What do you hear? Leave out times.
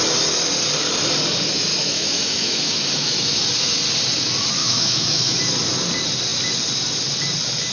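L6036 toy quadcopter's four small propellers buzzing steadily in flight, the high whine wavering in pitch as the throttle shifts.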